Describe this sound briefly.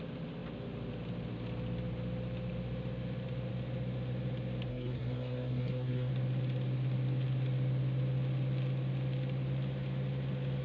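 Car engine running steadily while driving on a wet road, heard from inside the cabin, with tyre and road noise underneath.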